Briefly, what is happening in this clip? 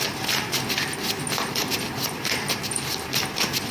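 Word cards being handled on a table: faint, irregular clicks and rustles as the cards are drawn and laid out.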